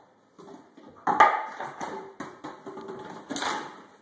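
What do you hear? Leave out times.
A Rottweiler puppy at play on a hardwood floor: irregular knocks and clatter as toys and a plastic bottle are batted and dropped on the boards.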